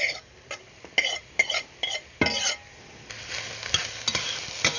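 Chopped onion, celery and carrot frying in hot olive oil in an enamelled cast-iron pot, stirred with a metal spoon. Short scrapes and clatters of the spoon come first, then a steady sizzle from about three seconds in, as the vegetables fry to soften.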